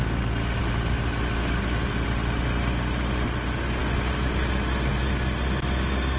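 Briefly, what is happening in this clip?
Sport motorcycle's engine running steadily at low revs while the bike rolls slowly, heard close up from a camera mounted on the bike.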